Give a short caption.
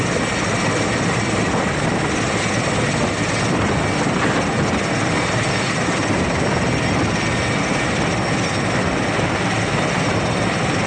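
Six-bladed heavy-lift crane helicopter hovering overhead with a load slung on its cable, its rotors and engines running loud and steady during the lift.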